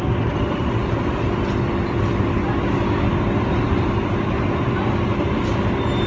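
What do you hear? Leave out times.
Sydney Trains Waratah electric train running slowly into the platform, a steady low rumble with an even electrical hum from the train standing alongside.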